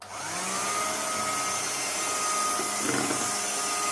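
Electric hand mixer switched on just after the start, its motor whining quickly up to speed and then running steadily as the beaters whisk runny egg cake batter with melted butter.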